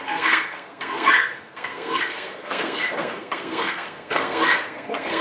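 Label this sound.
file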